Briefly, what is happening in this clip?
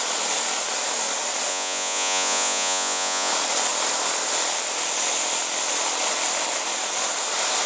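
JetCat PHT2 model helicopter turbine running with a steady rushing noise and a high whine. The whine climbs slowly in pitch as the turbine spools up and the rotors gather speed.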